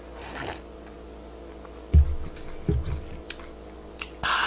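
Eating and drinking sounds as a bowl of cold naengmyeon broth is drained: faint at first, then two low thuds about a second apart and a short breathy hiss near the end.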